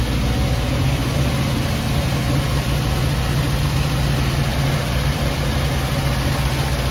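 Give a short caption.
1955 Chevrolet 3100 pickup's small-block Chevrolet V8 idling steadily.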